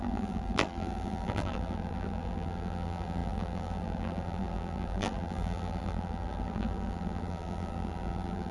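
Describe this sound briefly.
Kubota KX033-4 mini excavator's three-cylinder diesel running steadily under working load while its bucket digs out and rips stumps and roots.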